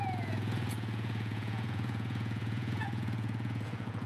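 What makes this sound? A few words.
siren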